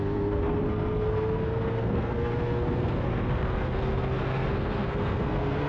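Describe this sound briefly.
Off-road buggy engine running under way on a dirt trail. Its note climbs slowly in pitch a few times as it accelerates, over a steady rumble of wind and road noise.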